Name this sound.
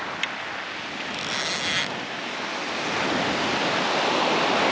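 surf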